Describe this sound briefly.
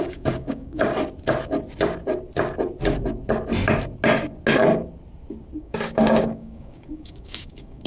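Kitchen knife chopping tender squash-vine shoots and leaves on a wooden cutting board.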